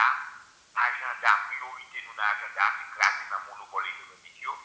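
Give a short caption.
A voice talking through a phone's small speaker, thin and tinny with no low end, in quick syllables.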